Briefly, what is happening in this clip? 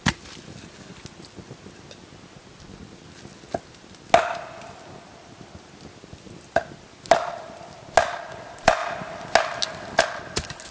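Wooden mallet striking the back of a blade driven down into an upright log to split it.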